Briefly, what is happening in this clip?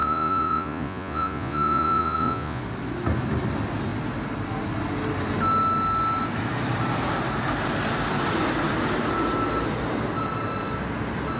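Caterpillar skid-steer loader's back-up alarm beeping over its running engine and road traffic: a few irregular beeps of varying length.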